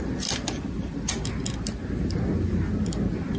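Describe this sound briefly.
Small scattered clicks and taps of fingers and thread against the metal thread guides and tension assembly of an Atlas sewing machine while it is being threaded.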